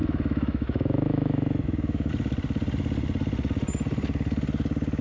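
Dirt bike engine running as the bike is ridden along a trail, rising briefly in pitch about a second in and then settling back to a steady pulse.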